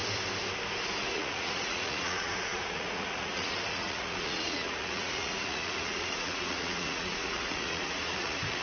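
Small electric motors and gears of a LEGO Mindstorms EV3 robot whirring as it drives and turns. There is a steady low hum under a higher hiss that starts and stops several times.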